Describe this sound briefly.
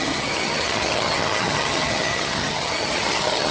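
Shark upright vacuum cleaner running on carpet.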